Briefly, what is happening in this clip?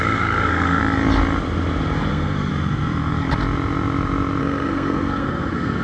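Motorcycle engine running at road speed, heard from on board the bike. Its pitch rises and falls with the throttle.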